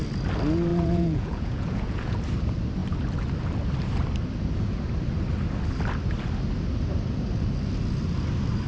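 Steady low rushing rumble of wind and moving river water at the shoreline, with no distinct events.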